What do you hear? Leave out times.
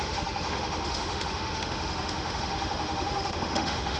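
An engine running steadily.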